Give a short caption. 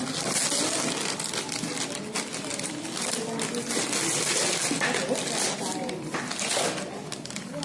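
Plastic courier mailer bag crinkling and rustling as it is handled and shaken.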